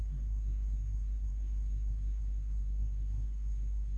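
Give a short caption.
Steady low electrical hum with several evenly spaced overtones and a faint thin high whine above it, unchanging throughout.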